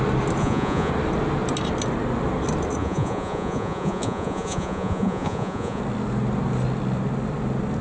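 A steady low motor hum, holding one pitch, with a few faint light clicks over it.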